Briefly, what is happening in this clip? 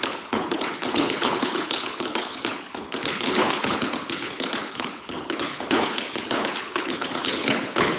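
Tap shoes striking a hard dance-studio floor in fast, dense tap-dance rhythms, with a few brief pauses.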